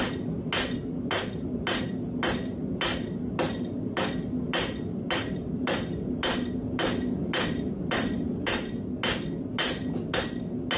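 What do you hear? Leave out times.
A steady low rumble.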